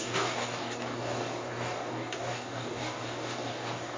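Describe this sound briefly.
Whirlpool top-load washing machine running its spin-drain, motor and pump working as the water is pumped out.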